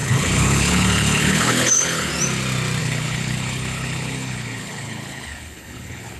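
Motorcycle engine pulling away and riding off, its note steady and then fading over the last couple of seconds.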